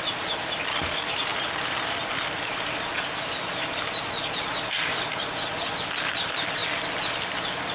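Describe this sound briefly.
Steady outdoor background hiss with faint bird calls and insects, broken by scattered sharp clicks and knocks.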